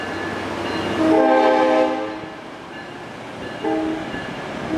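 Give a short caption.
NJ Transit ALP-45DP locomotive pulling a commuter train away under diesel power, running loud and steady with a low hum.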